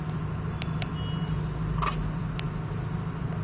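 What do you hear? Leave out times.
A motor vehicle's engine running steadily, a loud low rumble with a hum, with a few short high-pitched tones at times.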